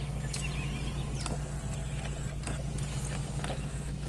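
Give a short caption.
Scattered short, high chirping bird calls over a steady low hum, with a few faint clicks.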